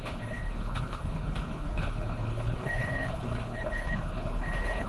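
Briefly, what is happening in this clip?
Heavy trucks' diesel engines running at a steep hairpin bend, their pitch rising and falling.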